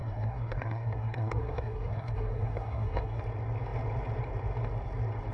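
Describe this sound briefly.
Bicycle riding on a wet paved path, heard through a handlebar-mounted action camera: a steady loud low rumble of wind and road vibration with tyre noise, and scattered small clicks and knocks from bumps in the path.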